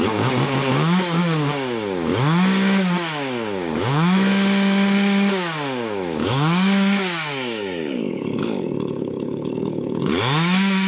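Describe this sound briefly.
Maximus 57cc two-stroke chainsaw revving with no load, in repeated throttle blips.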